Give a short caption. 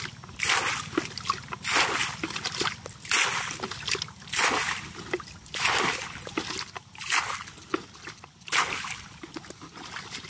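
Water bailed from a muddy pool with a plastic basin.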